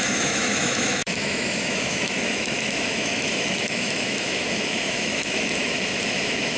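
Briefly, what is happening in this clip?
Butane torch on a gas canister blowing a steady flame into a pile of dry sticks to light them.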